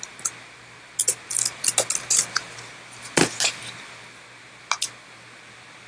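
Computer keyboard keystrokes: a quick run of light key taps, one louder tap about three seconds in, and two more taps around four and a half seconds in.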